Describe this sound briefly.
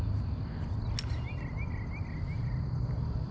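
Outdoor ambience: a steady low rumble and a thin, steady high-pitched whine.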